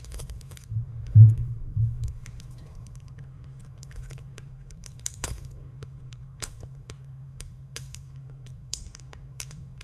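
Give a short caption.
Fingertips scratching and tapping on the metal mesh grille of a Blue Yeti microphone: a dense run of crackly clicks and scratches over a low steady hum.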